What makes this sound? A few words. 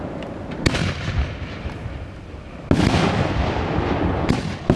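fireworks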